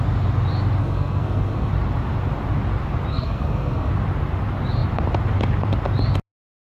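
Steel pétanque boule from a shot landing and clacking into the target boules: one sharp metallic clack about three-quarters of the way in, followed by a few lighter knocks over the next second. Under it there is a steady low outdoor rumble and a few faint high chirps, and all sound cuts off suddenly near the end.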